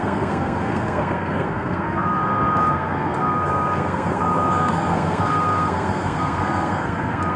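A vehicle's reversing alarm beeping, one steady high beep about once a second, six times from about two seconds in, over a steady noisy background.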